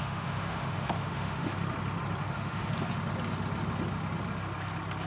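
Diesel engines of rice combine harvesters running steadily as one tows the other, which is bogged in sticky mud.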